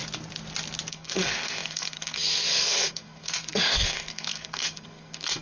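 Nature Valley mixed nut bar's foil wrapper crinkling and tearing as it is worked open by hand, with a longer crinkle about one and a half to two and a half seconds in, several sharp clicks and a dull thump about three and a half seconds in.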